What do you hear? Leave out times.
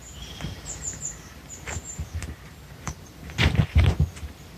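A kitten pouncing on a wand toy across carpet: irregular soft knocks and thumps of paws and toy.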